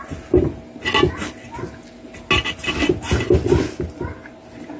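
Fingers scraping and picking through rice and cassava flour in a metal bowl, with sharp scrapes and clicks against the bowl about half a second in, around one second, and in a cluster from about two and a half to four seconds.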